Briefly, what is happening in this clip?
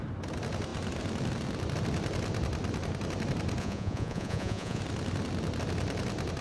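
Sustained rapid automatic rifle fire, several assault rifles shooting at once in a continuous firefight.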